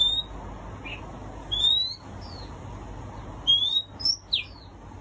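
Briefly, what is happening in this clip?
Caged oriental magpie-robin singing.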